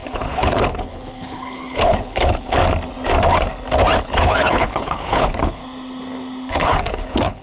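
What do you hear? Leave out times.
Hobby RC car's motor whining in repeated short bursts of throttle, with knocks and rattles as the car bumps about, picked up by a camera mounted on the car's hood.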